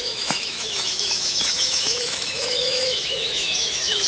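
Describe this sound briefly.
Several small songbirds chirping and singing at once, a steady chatter of short high calls.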